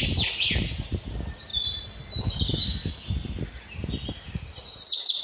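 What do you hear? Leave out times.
Small birds chirping and trilling in several short phrases over a low, uneven background rumble.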